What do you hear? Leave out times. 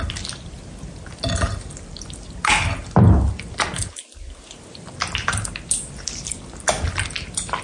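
Hands stirring and kneading wet, sticky slime.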